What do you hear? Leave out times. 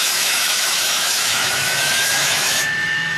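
English Electric Lightning's Rolls-Royce Avon turbojets on a ground run: a loud hiss with a whine that rises in pitch as the engines spool up.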